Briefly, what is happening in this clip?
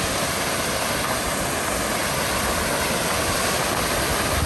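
Steady rushing water noise, like a mountain stream.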